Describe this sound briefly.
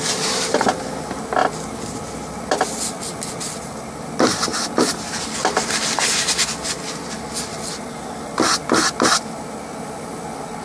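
Large flat bristle brush loaded with oil paint scrubbing and dabbing across a canvas, a soft scratchy rubbing broken by scattered sharp taps and clicks.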